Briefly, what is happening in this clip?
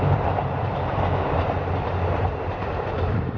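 JR Kyushu limited express Aso Boy, a KiHa 183 series diesel train, running past: a steady rumble of diesel engines and wheels on rail.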